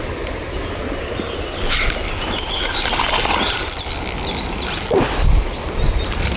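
Outdoor ambience with insects chirring steadily and faint bird calls. A brief louder noise comes about one and a half seconds in, and a low bump about five seconds in.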